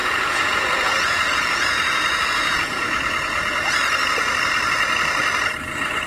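1/14-scale RC trucks and construction machines working: a steady high mechanical whine from their motors and drives, with brief rising and falling pitch glides about two and four seconds in and a short dip near the end.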